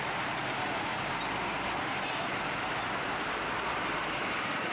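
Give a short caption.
Heavy trucks passing at close range, with engine and tyre noise and general road traffic.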